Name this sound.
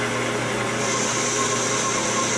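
metal lathe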